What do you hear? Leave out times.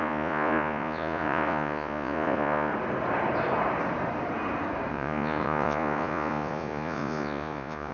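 Airbus A330-300 jetliner with Rolls-Royce Trent 700 engines flying overhead.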